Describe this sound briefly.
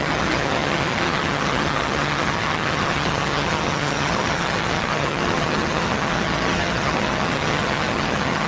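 Boeing 747-8F freighter's four GEnx jet engines running at low taxi power: a steady rushing hum with faint tones.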